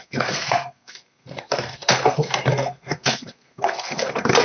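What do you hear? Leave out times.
Cardboard hockey card box being torn open and its foil-wrapped card packs handled and ripped, in irregular crinkling, tearing bursts with short pauses between.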